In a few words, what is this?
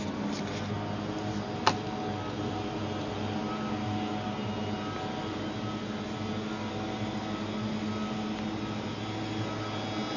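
hum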